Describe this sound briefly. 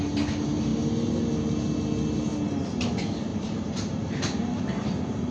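Cabin sound of a Man Lion's City GNV city bus moving.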